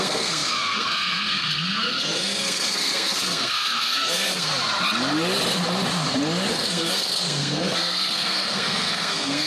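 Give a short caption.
Turbocharged BMW E46 M3 straight-six revving hard with rapid exhaust popping from the two-step launch limiter.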